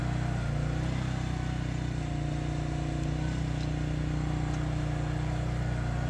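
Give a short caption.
Chery one-ton mini excavator's Briggs & Stratton 13.5 hp engine running steadily under load while digging, with a higher whine that wavers up and down in pitch as the arm and bucket work.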